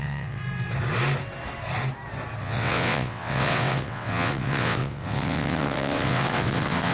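Bigfoot monster truck's engine revving hard in a run of sharp surges, then rising in pitch and pulling steadily as the truck accelerates.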